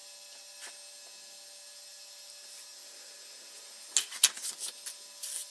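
Paper screens of a paper phone prototype being handled and swapped: a short burst of rustling and tapping about four seconds in, over a steady electrical hum.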